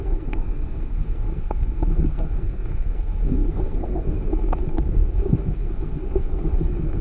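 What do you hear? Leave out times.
Underwater sound picked up by a snorkeller's camera.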